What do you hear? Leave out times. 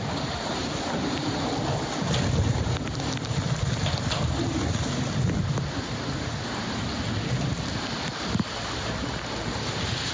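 Typhoon wind gusting and buffeting the microphone: a continuous rush of noise with an uneven low rumble.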